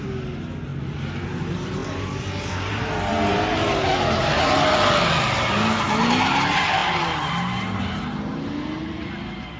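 A car driven hard on a track, its engine revving up and down again and again while its tyres squeal in a slide. The tyre noise and engine build to their loudest around the middle, then fade.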